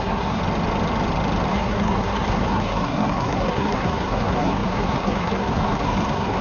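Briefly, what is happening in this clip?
Steady street drone of an idling vehicle engine in city noise, with a faint steady whine throughout.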